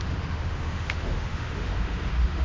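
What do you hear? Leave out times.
Low, steady rumble of wind on the microphone.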